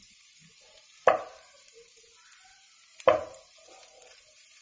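Chicken pieces being stirred with a spatula in a non-stick frying pan over a faint sizzle, with two sharp knocks of the spatula against the pan about two seconds apart, the first about a second in.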